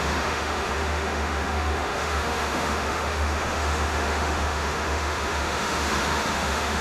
France - Asnelles blockhouse
Sound of waves from a blockhaus at ebb tide, recorded with Zoom H6
21 April 2014